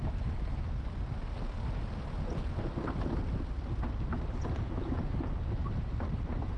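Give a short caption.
Wind rumbling steadily on the microphone of a moving bicycle, with irregular knocks and rattles as the tyres roll over the wooden plank deck of a suspension footbridge.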